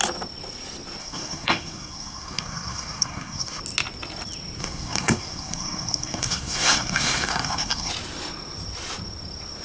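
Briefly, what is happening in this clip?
Scattered small clicks and taps of a small plastic-and-metal electrical switch being handled and taken apart, its parts knocking together and on the bench.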